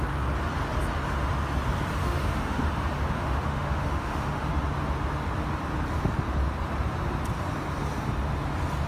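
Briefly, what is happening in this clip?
Road traffic inside a road tunnel, heard from an open-sided vehicle: a steady, loud low rumble of engines and tyres.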